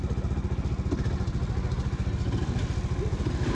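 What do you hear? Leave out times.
Motorcycle engine heard from the rider's seat while riding at town speed, its note rising and falling several times as it pulls away and changes gear, with wind noise on the handlebar camera.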